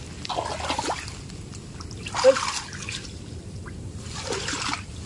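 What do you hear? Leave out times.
Shallow muddy stream trickling, with irregular splashes and sloshes as hands grope through the water along the bank.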